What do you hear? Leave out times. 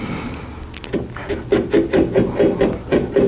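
Bench chisel cutting a knife wall along the scored shoulder line of an oak tenon: a soft scrape of steel on wood.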